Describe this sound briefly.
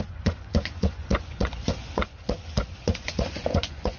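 A pestle pounding red chilies in a mortar.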